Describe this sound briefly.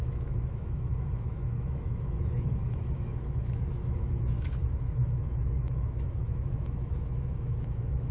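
Steady low vehicle rumble.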